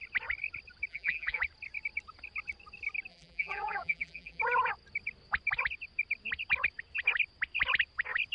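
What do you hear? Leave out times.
Quail calling over and over.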